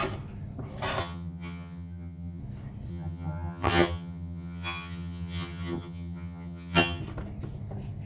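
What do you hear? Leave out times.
Chef's knife chopping cabbage into small cubes on a plastic cutting board.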